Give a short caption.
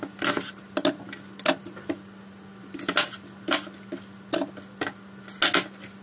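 Kitchen knife cutting an onion into chunks on a plastic cutting board.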